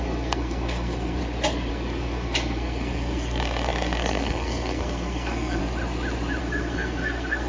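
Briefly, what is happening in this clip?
Outdoor ambience dominated by a steady low hum.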